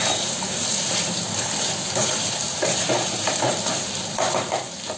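Diced potato, peas, capsicum and onion sizzling in a kadhai while a wooden spoon stirs them. A few sharp scrapes and knocks of the spoon against the pan come in the second half, and the sound drops away just at the end.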